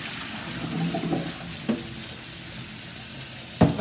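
Steaks sizzling steadily in a frying pan, with water splashing in the sink as potatoes are rinsed, most in the first second or so. A sharp knock near the end is the loudest sound.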